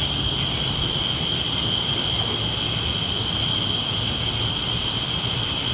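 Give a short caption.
Night chorus of crickets: a continuous, even high trill.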